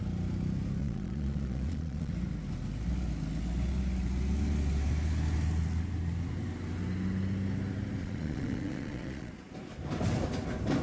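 Heavy-truck diesel engines and a motorcycle running past at close range, a steady low engine drone. About ten seconds in, an LPG tanker's multi-axle trailer rolls by close, with loud tyre noise and rapid rattling clatter.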